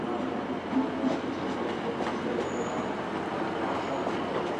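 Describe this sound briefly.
Long passenger train running past a station platform.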